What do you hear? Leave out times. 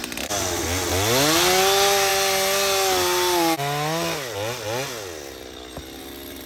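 Stihl two-stroke chainsaw running and cutting through logs, its engine pitch rising and falling again and again as it revs and bogs down in the wood. It is heard in several short edited clips.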